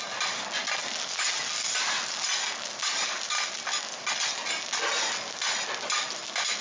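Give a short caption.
A thick wagyu beef tenderloin searing on a teppanyaki hotplate.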